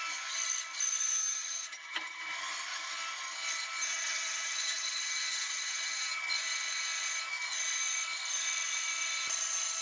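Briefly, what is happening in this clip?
Bandsaw cutting lengthwise through a walnut rifle-stock blank: a steady hiss of the blade in the wood with a thin, steady whine over it.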